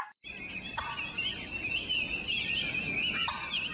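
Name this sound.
turkey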